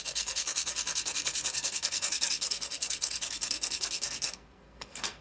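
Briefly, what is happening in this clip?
A small part of a Matchbox Ferrari Testarossa diecast model rubbed quickly back and forth on an abrasive surface.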